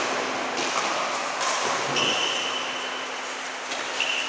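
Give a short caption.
Badminton rally.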